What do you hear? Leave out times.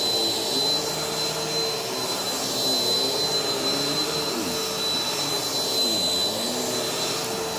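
Bagless upright vacuum cleaner running steadily on carpet, with a high steady whine over its motor hum and a tone that wavers slightly as it is pushed back and forth.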